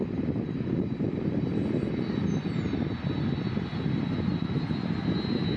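Amerijet Boeing 767-300F freighter's twin jet engines running at taxi power as it turns on the runway: a steady rumble with a thin high whine over it that grows a little stronger in the second half.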